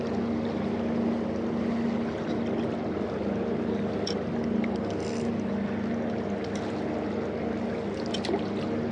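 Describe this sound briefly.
Steady rush of a shallow, fast river current.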